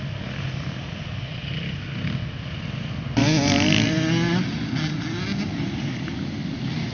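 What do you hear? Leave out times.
Enduro motorcycles racing past one after another, engine pitch rising and falling as each rider accelerates and backs off, with several loud passes through the stretch.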